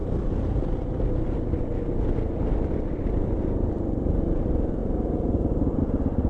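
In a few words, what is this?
motorcycle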